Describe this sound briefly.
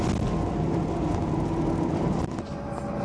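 Steady engine and tyre rumble heard from inside the cabin of a moving road vehicle, with a constant hum.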